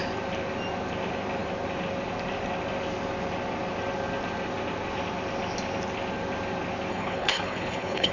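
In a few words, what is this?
exhaust fan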